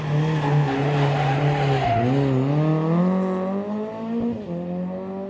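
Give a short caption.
Rally cars run one after another on a tarmac stage. Their engines rev up hard and drop back over and over through gear changes and corners. Among them are a red Volvo 900-series saloon and a white Opel Kadett E hatchback.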